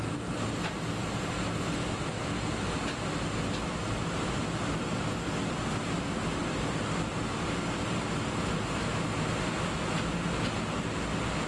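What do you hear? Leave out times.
Steady rumble and rush inside the cabin of a Boeing 777-200ER at a window seat over the wing, as the airliner moves slowly on the ground.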